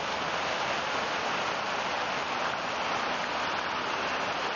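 Steady rushing of falling water, an even hiss without breaks.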